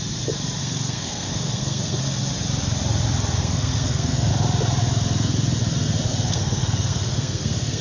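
A low rumble that swells from about two and a half seconds in and eases off near the end, over a steady high hiss, with a few faint small clicks.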